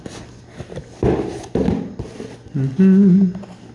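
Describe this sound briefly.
Scissors cutting and scraping at packing tape on a cardboard box, with scattered rustles, taps and scrapes of the cardboard being handled.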